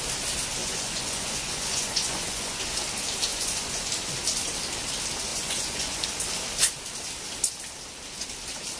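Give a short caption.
Steady rain falling, with scattered sharper drops ticking through it.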